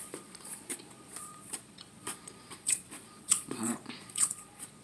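Close-miked mouth chewing: soft wet clicks and smacks, a few louder ones past the middle, with a short low vocal sound about three and a half seconds in.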